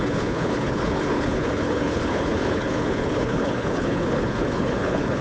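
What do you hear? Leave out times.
Steady rush of riding wind on the microphone over a motorcycle engine running at cruising speed, the engine's tone coming through faintly at times.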